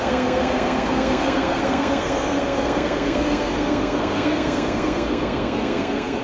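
Samara metro train running with a loud, steady rumble and an electric motor whine. The sound cuts off suddenly near the end.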